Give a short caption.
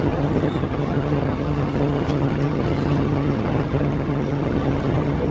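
Wheels of a moving passenger coach running over the track.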